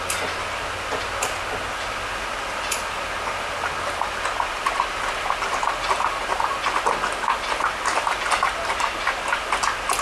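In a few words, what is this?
clicking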